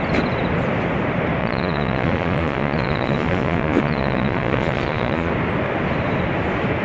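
Steady outdoor background noise with a small bird calling over it again and again, each call a quick run of high notes falling in pitch.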